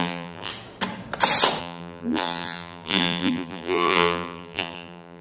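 Aluminium pressure cooker lid being twisted and worked loose from the pot after the pressure has dropped: a series of short metal-on-metal scrapes and creaks, the loudest about a second and a half and two and a half seconds in.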